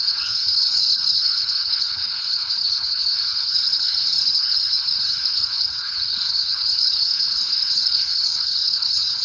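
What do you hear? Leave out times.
A steady, high-pitched chorus of insects that runs on unbroken, with a few faint short chirps scattered over it.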